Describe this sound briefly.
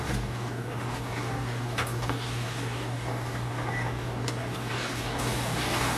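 Beaten egg sizzling in a hot frying pan as wooden chopsticks stir it, with small clicks of the chopsticks against the pan.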